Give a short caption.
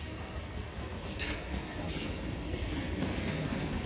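Freight cars of a long Norfolk Southern manifest train rolling past.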